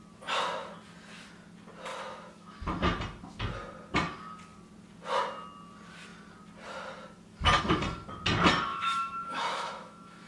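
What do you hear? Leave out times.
Barbell deadlift repetitions.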